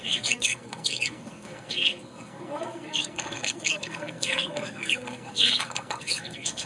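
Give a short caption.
A flock of caged budgerigars chirping and chattering, with quick high chirps coming in clusters over a softer running warble.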